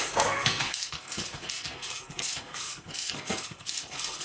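Hand-operated cable come-along being pumped to hoist a 450-pound load: a steady run of ratchet-and-pawl clicks, about five a second.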